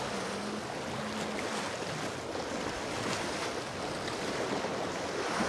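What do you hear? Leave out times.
Surf and wind buffeting the microphone, with a powerboat's engine droning underneath.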